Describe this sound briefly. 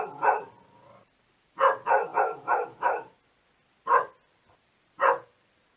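A dog barking in quick runs of several barks at a time, with short pauses between the runs.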